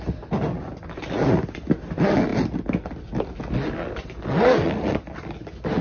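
Zipper on a zippered cosmetic bag being pulled open in several uneven pulls.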